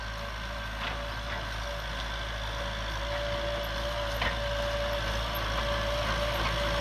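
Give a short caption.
Kubota M6040 tractor's four-cylinder diesel engine running steadily under load while pulling a disc plough through the soil, getting louder as it comes near.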